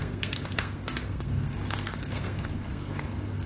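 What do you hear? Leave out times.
Wilted banana leaf rustling and crinkling as hands fold it into a parcel.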